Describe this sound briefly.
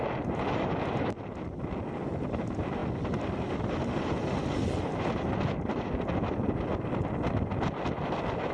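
Wind buffeting the microphone of a handlebar-mounted camera on a road bicycle riding at speed.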